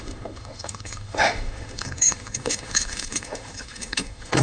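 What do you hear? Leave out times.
Metallic jingling and clicking as a lure's hooks are worked out of a smallmouth bass's mouth, with scattered knocks of handling.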